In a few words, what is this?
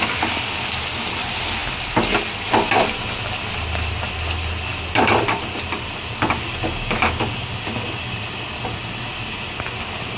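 frying pan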